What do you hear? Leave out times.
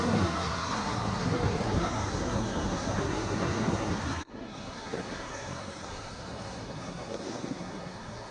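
Steady rushing of a fast mountain river.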